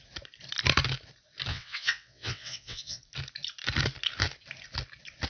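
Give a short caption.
Semi-melted ice being bitten and chewed with a soft to medium crunch, in runs of rapid crunches separated by short pauses.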